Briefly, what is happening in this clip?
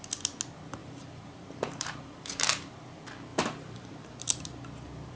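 Small plastic Lego pieces clicking and tapping as they are handled and pressed onto a brick model.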